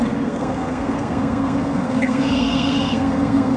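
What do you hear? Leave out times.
A steady low motor hum runs under a rushing wash of wind and water noise.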